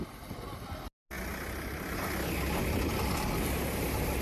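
Farm tractor's diesel engine running steadily, heard from a distance at first, then much closer and louder after a brief cut about a second in.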